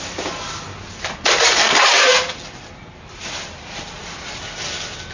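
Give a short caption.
Polystyrene foam packing and plastic wrap rubbing and scraping as a water heater is handled out of its foam end caps.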